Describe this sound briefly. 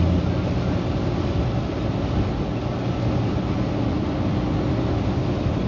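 Steady engine and wet-road tyre noise heard inside the cab of a Volvo semi-truck cruising on a rain-soaked highway.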